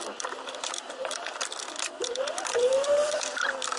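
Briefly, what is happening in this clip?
Allen key clicking and scraping against a 5mm Allen-head bolt and the door's sheet metal as the bolt holding the outer door handle is wound out a short turn at a time, with many small irregular metallic clicks.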